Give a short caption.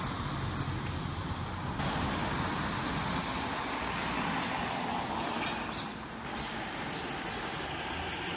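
Road traffic noise.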